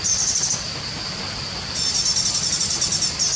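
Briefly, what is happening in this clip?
Forest insects: a steady high-pitched drone.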